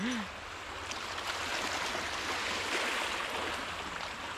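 Steady rush of moving water: waves washing along the shore.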